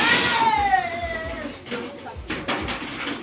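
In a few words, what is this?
call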